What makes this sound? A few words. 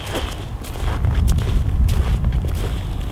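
footsteps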